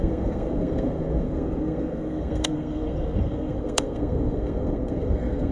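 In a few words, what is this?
road noise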